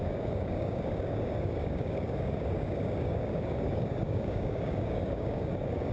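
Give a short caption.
Apollo Jet Star microlight trike's engine and pusher propeller running steadily in cruising flight, a constant loud drone with no change in pitch or level.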